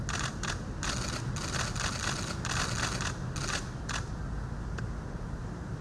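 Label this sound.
camera shutter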